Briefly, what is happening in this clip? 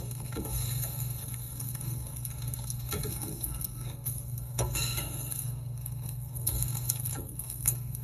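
Stirring and sizzling in a frying pan, with a few sharp knocks of a utensil against the pan.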